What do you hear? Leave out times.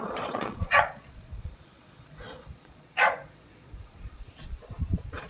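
Boxer dog playing with a black plastic plant pot, pushing and dragging it so it scrapes and knocks over brick paving and gravel.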